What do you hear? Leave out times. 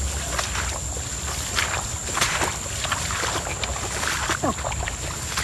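Footsteps swishing through tall grass, with a steady low rumble of wind on the microphone.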